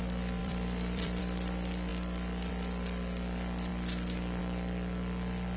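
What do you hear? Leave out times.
Steady electrical hum with hiss.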